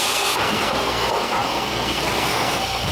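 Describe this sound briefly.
Running tap water splashing steadily as napa cabbage is rinsed by hand.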